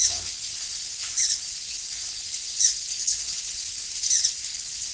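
Brazilian ruby hummingbird giving short, high chip calls, one about every second and a half, over a steady hiss.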